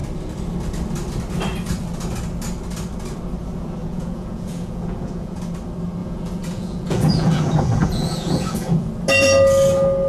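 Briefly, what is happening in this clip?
Electric BN GTL8 tram's steady hum.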